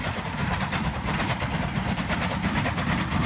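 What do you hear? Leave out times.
Bulleid steam locomotive hauling a goods train past at close range.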